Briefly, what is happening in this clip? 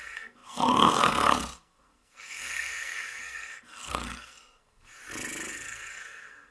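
A man doing mock snoring, as a storyteller acting out someone asleep.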